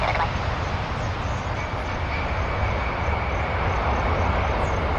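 Boeing 747 jetliner touching down and rolling out: a brief rough crackle as the wheels meet the runway, then a steady roar of its engines with a deep rumble. A faint thin whine joins about two seconds in.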